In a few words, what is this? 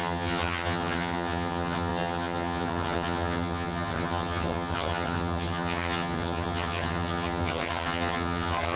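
boat engine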